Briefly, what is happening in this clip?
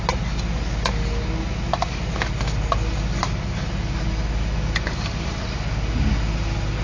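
Metal ladle knocking and scraping against a plastic bowl and the rim of a cooking pot as ground peanut paste is scraped in.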